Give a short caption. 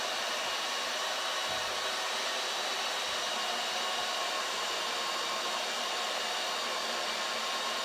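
Magnetic drill press running steadily with its bit fed into a steel beam, a steady motor whine under the cutting noise.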